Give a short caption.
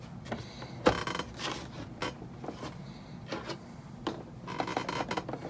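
Handling noises on a worktable.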